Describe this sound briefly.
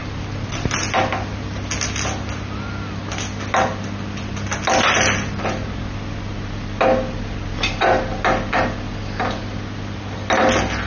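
A small translucent plastic toy ball rattling and clattering over a tiled floor as a kitten bats it. It comes in short bursts, about eight of them.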